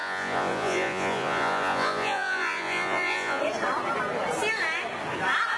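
Speech only: several people talking into stage microphones, their voices overlapping.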